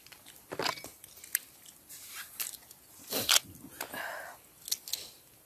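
Crab shell being cracked and picked apart by hand and eaten: a string of irregular sharp cracks and crunches, with chewing.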